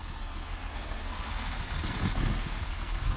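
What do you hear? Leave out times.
British Rail Class 165 diesel multiple unit arriving at the platform: diesel engine and wheel rumble growing louder as it approaches and runs alongside.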